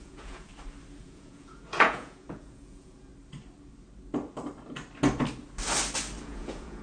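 Scattered knocks, clunks and rustling of someone handling a walking-pad treadmill and its cable: one sharp knock about two seconds in, a cluster of knocks and rustling around five to six seconds, and a last knock near the end with a short faint ringing tone after it.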